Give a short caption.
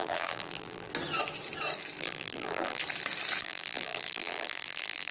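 Dried red chillies and nigella seeds sizzling in hot mustard oil in a kadai.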